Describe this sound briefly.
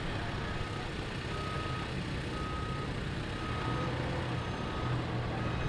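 Schäffer 2428 mini articulated loader's diesel engine running as the machine drives and works its bucket.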